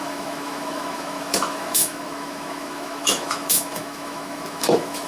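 Pneumatic solder paste dispenser giving about six short hisses and clicks, each one a pulse of air pushing paste out of the syringe onto the pads. A faint steady hum runs underneath.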